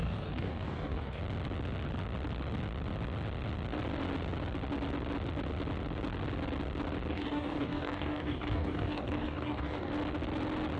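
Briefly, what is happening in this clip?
Offshore racing powerboat's engines running hard, recorded on board, under a loud rushing noise.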